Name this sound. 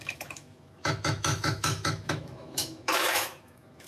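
kitchen sink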